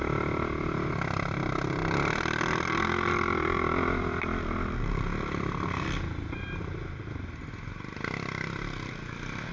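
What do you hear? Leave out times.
Dirt bike engine revving sharply with rising pitch, dropping back to a quieter low run.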